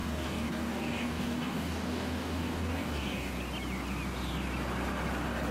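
Small birds chirping now and then over a low, steady rumble. Hoofbeats on the sand are not distinct.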